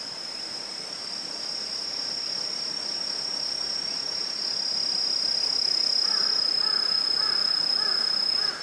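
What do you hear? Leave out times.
Singing insects in autumn, a continuous high-pitched chirring.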